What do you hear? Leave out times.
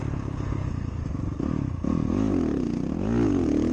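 Motocross dirt bike engine revving hard and easing off again and again while being ridden around a dirt track, its pitch climbing and dropping with each burst of throttle.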